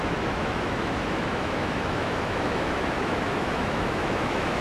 Soundscapes > Nature
Manzanita, 03/2025, close to waves with sea foam
Sounds of sea foam at the very beginning, then mostly just wave sounds.
beach, field-recording, manzanita, ocean, oregon, seafoam, water, wave